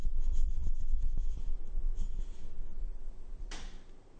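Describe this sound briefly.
Handling noise from the recording camera being repositioned.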